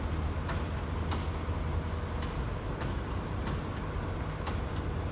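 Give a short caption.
Steady low mechanical rumble and hum with scattered faint clicks, sped up fivefold.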